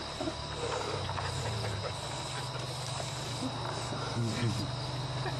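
Crickets trilling steadily and faintly, over a low steady hum.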